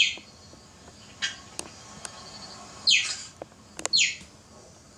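Cheetah chirping: three short, high calls, each falling in pitch, with a fainter one between the first two.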